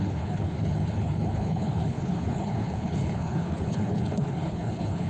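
Steady low background rumble, like distant traffic or a running machine, with one short click about four seconds in.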